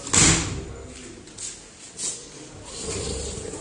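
A PVC sliding window sash banging once against its frame as it is slid along its track, a sharp knock about a third of a second in. Two fainter knocks follow.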